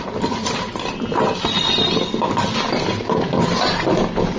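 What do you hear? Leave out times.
Chopped pumpkin and green beans being tossed and mixed by hand in a stainless steel bowl, the pieces knocking and scraping against the metal in a steady run of irregular clicks and clatters.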